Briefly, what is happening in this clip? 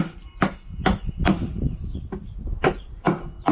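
Hammer driving nails into a wooden beehive box.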